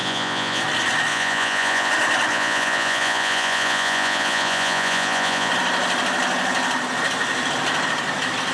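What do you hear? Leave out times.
Original-engine DMF15HSA diesel of a KiHa 40 railcar running under power, heard from inside the carriage.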